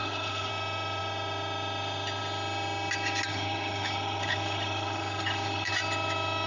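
Steady hum of a hydraulic press brake's pump and motor running between bends. From about two and a half seconds in come several light metallic clinks as bent sheet-metal pieces are slotted together by hand.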